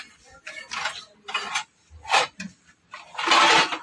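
Irregular metallic clinks and rattles as a small Jasco petrol engine, not yet running, is handled, with a longer, louder rattle about three and a half seconds in.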